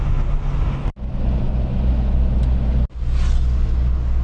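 Steady engine and road rumble heard from inside a moving car, broken off abruptly twice by brief dropouts, with a short rushing hiss a little after three seconds in.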